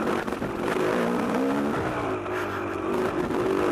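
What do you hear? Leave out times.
Dirt bike engine heard close up from the riding bike, its revs rising and falling again and again as the throttle is worked over rough, rocky single-track trail.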